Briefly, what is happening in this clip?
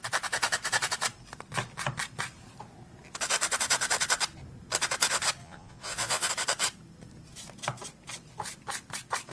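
Quick, light back-and-forth strokes of a small rolled-up piece held in the fist, rubbing on wooden flooring.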